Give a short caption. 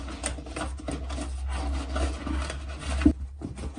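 Irregular close-up rubbing and scraping of neoprene foam insulation being handled and worked by hand, with small clicks, over a low steady hum.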